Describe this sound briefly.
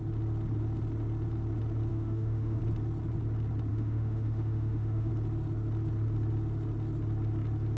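Honda ST1300 Pan European's V4 engine running at a steady cruise, mixed with wind and road noise as heard from the rider's position.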